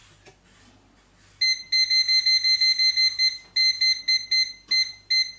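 Bread maker's control-panel beeper chirping with each button press as the menu and timer are set: short high beeps, first a quick run of about eight, then six single beeps spaced further apart.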